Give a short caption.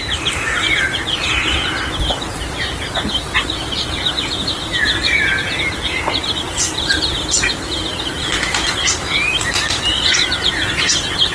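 Chicks peeping, many faint short high notes over and over.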